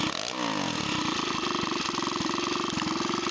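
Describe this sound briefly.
Freshly rebuilt Huasheng 49cc four-stroke bicycle engine running steadily at a constant speed, exhausting through a short bent chrome pipe; it runs smoothly after its rebuild.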